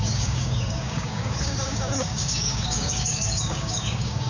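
Small birds chirping, many short high falling chirps in quick succession, thickest in the second half, over a low steady hum.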